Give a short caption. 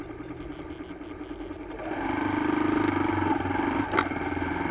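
Motorcycle engine idling steadily.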